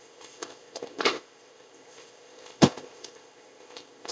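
Trading card packaging being handled: scattered light clicks and taps, with one sharper knock about two and a half seconds in.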